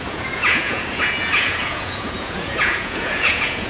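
Birds squawking: about five short, separate calls, some in quick pairs, over steady low background noise.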